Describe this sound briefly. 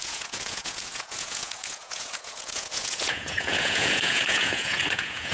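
Dry corn leaves and stalks rustling and crackling as ears of corn are picked by hand, with many sharp cracks scattered throughout.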